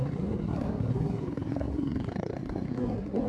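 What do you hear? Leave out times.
KTM off-road motorcycle engine being ridden hard on a dirt trail, revving up and dropping back over and over in quick, short pulls, with rattling from the bike.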